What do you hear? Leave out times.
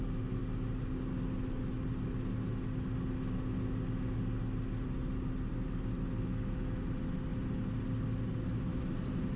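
Combine harvester engine running steadily under a constant low hum that does not change.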